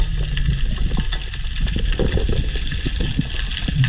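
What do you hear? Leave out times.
Underwater sound of a reef dive: swirling water noise and gurgling.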